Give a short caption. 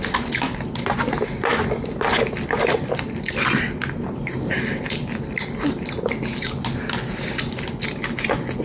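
Close-up mouth sounds of a person eating spicy instant noodles: chewing and smacking.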